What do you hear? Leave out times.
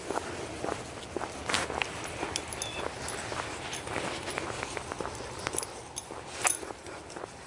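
Footsteps of a person walking on an asphalt path, with scattered faint high ticks.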